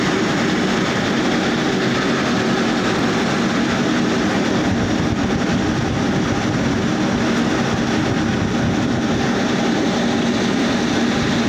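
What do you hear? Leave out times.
Trough beater running, its beater roll churning a trough of wet waste-paper pulp: a loud, steady mechanical din with a constant low hum.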